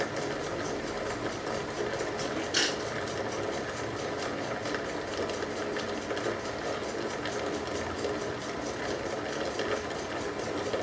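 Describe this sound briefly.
Coconut water boiling inside a sealed coconut shell, heated by 240-volt mains current passed through electrodes, as pressure builds inside: a steady busy bubbling noise with three sharp cracks spread through it.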